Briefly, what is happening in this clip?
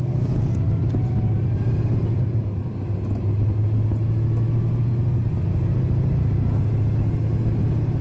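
Cummins ISL9 inline-six diesel of a 2010 NABI 416.15 transit bus, heard from inside the bus.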